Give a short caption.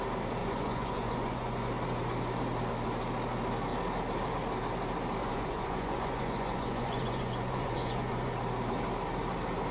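Diesel multiple unit idling at the platform with a steady engine drone.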